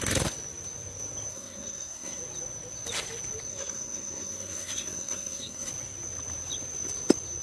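A steady high-pitched insect drone with scattered faint chirps, and one sharp knock near the end as a brick deadfall trap drops flat over its hole.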